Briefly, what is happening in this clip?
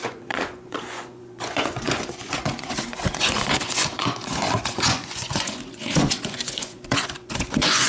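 Trading-card boxes being unpacked by hand: plastic wrap and foil wrappers tearing and crinkling, and cardboard rustling, in irregular bursts.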